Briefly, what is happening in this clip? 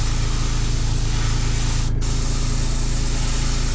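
Airbrush spraying paint, a steady hiss over the low steady hum of its air compressor running.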